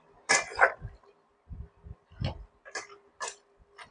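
Metal spoon stirring marinated chicken pieces in a stainless steel bowl, working in the seasonings and caramel sauce. It gives a few separate clinks and scrapes against the bowl, the loudest about half a second in.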